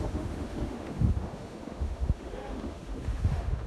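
Wind rumbling on the microphone over the hiss of skis sliding on packed snow, with faint voices in the background.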